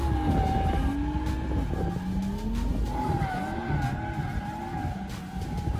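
Car drifting: the tyres squeal in a wavering whine as the car slides, while the engine revs rise and fall under throttle.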